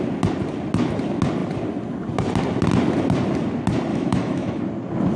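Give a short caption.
Fireworks going off: irregular sharp bangs and pops, often several in quick succession.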